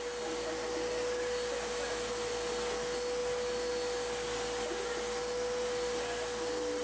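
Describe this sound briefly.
Vacuum cleaner running steadily, a constant even-pitched whine over a rushing hiss of air drawn through its hose.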